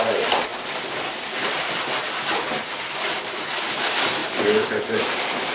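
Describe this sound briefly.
Latex twisting balloons rubbing and squeaking as they are handled and twisted together.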